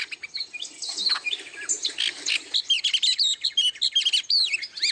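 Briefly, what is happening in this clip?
Several songbirds singing at once: a dense, overlapping chorus of whistled phrases and rapid chirps.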